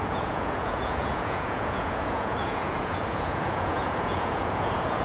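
Steady open-air rumble and hiss of background noise, with a few faint, short high bird chirps scattered through it.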